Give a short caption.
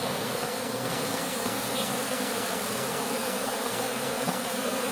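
A mass of honeybees buzzing in a dense, steady hum around a hollow-log hive as colonies are shaken in from a sack and merged, with single bees droning close past now and then.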